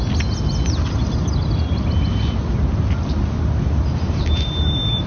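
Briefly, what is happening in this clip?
Outdoor ambience of wind rumbling on the microphone, with small birds chirping and whistling faintly.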